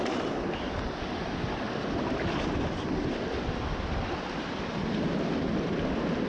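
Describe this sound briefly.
Wind buffeting the camera microphone over the wash of choppy shallow bay water.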